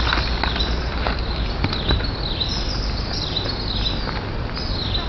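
Rural field ambience: a steady faint hiss with faint high chirping calls throughout, and a sharp click just under half a second in.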